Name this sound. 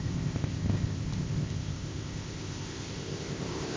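vehicle engine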